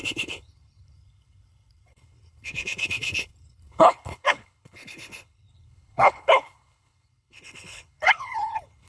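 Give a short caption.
A dog barking: separate barks spread through, some drawn-out and some sharp and short.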